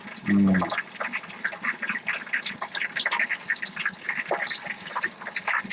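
Food frying in hot oil inside a lidded electric pan: a dense, irregular crackle of small pops.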